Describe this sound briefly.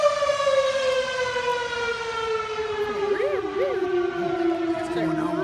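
Fire truck siren holding a steady note.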